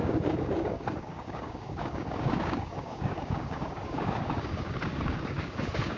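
Wind rushing over the microphone held out of a moving passenger train, over the steady rumble of the coach running along the track.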